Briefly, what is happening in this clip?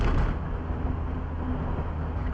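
Car driving, heard from inside the cabin: a steady low rumble of road and engine noise.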